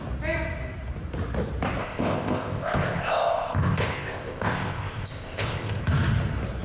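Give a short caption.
Basketball game sounds in a gym: the ball bouncing on the court in irregular thuds, sneakers squeaking briefly on the floor, and players and spectators calling out, all echoing in the hall.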